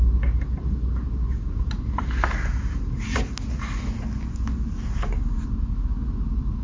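Scattered light clicks and two brief rustles of a gloved hand handling the pallet truck's plastic tiller head, over a low steady hum.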